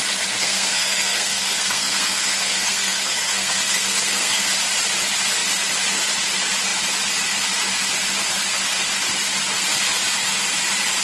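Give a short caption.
Raw chicken pieces sizzling in a hot, dry nonstick frying pan with no oil, a steady hiss.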